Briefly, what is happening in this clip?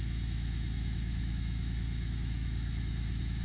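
The 2013 Ram 5500's 6.7-litre Cummins turbo-diesel straight-six runs steadily, driving the Altec boom's hydraulics while the bucket is raised and swung.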